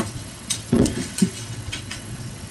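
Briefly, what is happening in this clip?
A metal gift tin and its lid being handled: a few sharp clicks and knocks.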